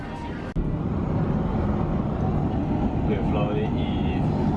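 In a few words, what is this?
airliner cabin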